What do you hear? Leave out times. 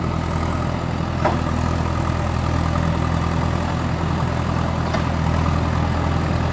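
JCB backhoe loader's diesel engine running steadily while the machine works.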